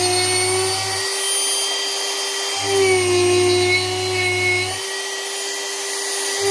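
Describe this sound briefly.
Corded Dremel rotary tool running with a steady high whine as its bit carves into a wooden post. The pitch sags briefly several times as the bit is pressed into the wood and the motor is loaded.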